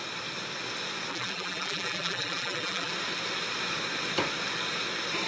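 A Google smart speaker playing its bedtime running-water sound, a steady hiss of rain or flowing water that slowly fades in. A small click about four seconds in.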